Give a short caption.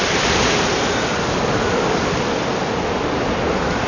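Wind and heavy seas rushing around a fishing trawler's deck in rough weather.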